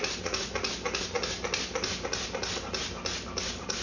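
Finger-pump spray bottle of Stiffen Quick fabric stiffener spritzing over and over onto ribbon bow parts, a quick, even run of short hisses at about four or five sprays a second.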